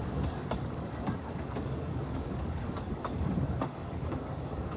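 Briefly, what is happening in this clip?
Narrow-gauge steam train running, heard from an open coach: a steady rumble of wheels with irregular clicks over the rail joints.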